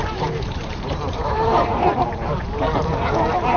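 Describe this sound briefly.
A flock of Canada geese and trumpeter swans honking and calling over one another, call after call without a break.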